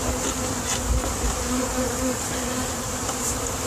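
Honeybees buzzing around open hives: a faint, steady hum whose pitch wavers slightly as bees fly about.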